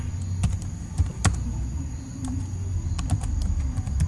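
Typing on a computer keyboard: irregular key clicks, one louder click about one and a half seconds in.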